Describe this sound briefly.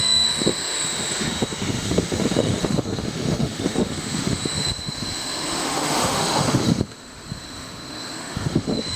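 KDS Innova 550 electric RC helicopter in flight: a steady high-pitched motor whine over the main rotor's whoosh.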